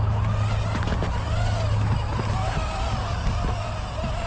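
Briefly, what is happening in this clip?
RC4WD Bully 2 rock crawler's electric motor and geartrain whining, the pitch wavering up and down with the throttle as it crawls.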